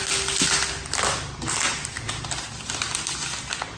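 A crinkly plastic snack wrapper rustling and crackling as it is pulled open by hand, in short irregular crackles and small taps.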